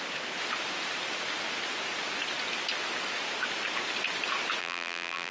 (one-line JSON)
{"title": "SBG, Gorg Negre, Obaga del Pujol - Charco", "date": "2011-07-17 17:55:00", "description": "Actividad en un charco a los pies de la pared de roca.", "latitude": "42.01", "longitude": "2.18", "altitude": "665", "timezone": "Europe/Madrid"}